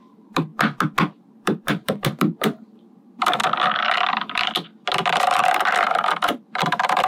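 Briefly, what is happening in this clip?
Small magnetic balls clicking and snapping together, in quick runs of sharp clicks and short rattling clusters that cut off abruptly between brief silent gaps.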